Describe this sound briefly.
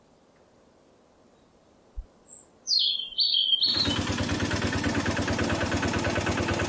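Small birds chirping on and off.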